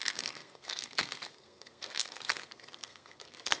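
Small plastic packet crinkling in the fingers as it is handled and opened, in irregular crackles with a brief lull in the middle.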